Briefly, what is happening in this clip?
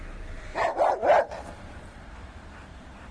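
Rottweiler barking up at a cat in a tree, in bursts of high-pitched yelping barks. A thin, steady whine is held between the bursts.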